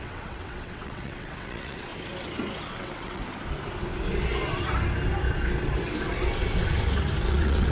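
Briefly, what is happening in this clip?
Street traffic.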